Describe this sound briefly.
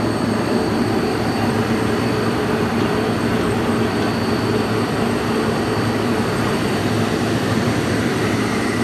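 A high-speed film blowing machine with an inline two-colour flexographic printer running steadily: a constant machine hum with a steady high-pitched whine over it as the motors and rollers turn.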